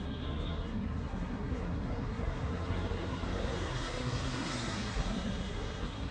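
City street traffic noise, with a vehicle passing that swells to a peak about five seconds in and then fades.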